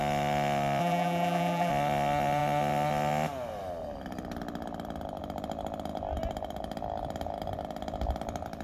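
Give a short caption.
Chainsaw running up in the tree. It runs at a low, steady note.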